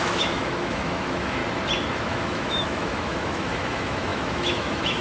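Steady wind rumble with a few short, high bird chirps.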